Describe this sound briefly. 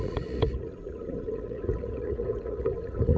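Scuba breathing heard underwater.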